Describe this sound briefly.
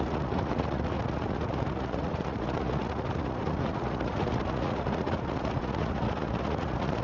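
Steady rushing wind on the microphone of a camera mounted on a gyrocopter in flight, mixed with the aircraft's engine and rotor noise, unbroken throughout.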